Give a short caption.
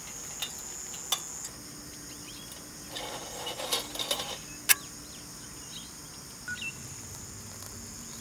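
Insects chirping steadily at a high pitch, with short bird calls now and then. Over this come scattered clinks of a metal camping pot and its wire handle, and hot water poured from the pot into a paper instant-food cup.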